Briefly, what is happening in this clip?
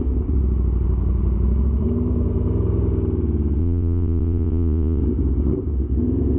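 2023 Aprilia RSV4 Factory's V4 engine running steadily at low revs while the bike is ridden slowly, its pitch rising and falling gently with the throttle.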